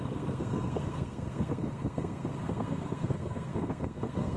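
Vehicle engine running steadily while riding along a paved road, with a rough rushing noise over it.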